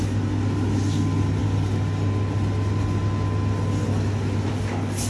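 A steady low hum that holds through the whole stretch, with a few faint soft knocks.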